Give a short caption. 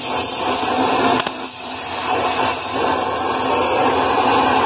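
Brazing torch flame hissing steadily while copper refrigerant pipe is brazed at a replacement compressor.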